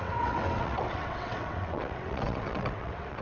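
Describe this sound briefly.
Ice hockey play on a rink: skates cutting the ice and several sharp knocks of sticks and puck.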